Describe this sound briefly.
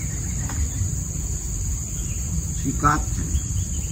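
Insects droning in one steady high-pitched whine without a break.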